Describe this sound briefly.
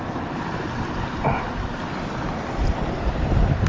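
Steady rush of moving water, with wind on the microphone and a few brief knocks or splashes.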